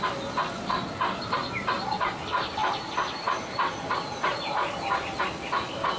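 Sampled steam-locomotive chuffs from the sound decoder and speaker of a Bachmann Baldwin 009 model locomotive, an even beat of about three chuffs a second as it runs at a steady speed.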